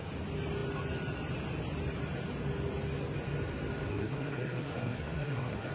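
Steady drone of an Ilyushin Il-76 transport aircraft's engines, with a few steady hums, heard inside the cargo hold. It grows a little louder about half a second in.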